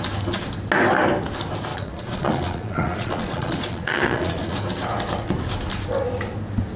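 A stone roller grinding ginger and garlic on a flat grinding stone: repeated scraping and knocking of stone on stone. Two much louder sharp sounds come about half a second in and again about three and a half seconds in.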